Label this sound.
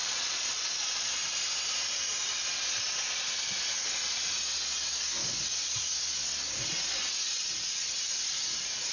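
steam locomotive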